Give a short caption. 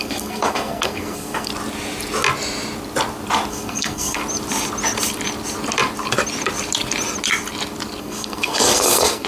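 Close-up mouth sounds of eating by hand: chewing and lip smacks on rice and fried fish, with many small clicks, over a steady low hum.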